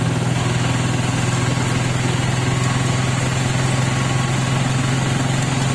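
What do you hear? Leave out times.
Bus engine running steadily, heard from inside the cabin.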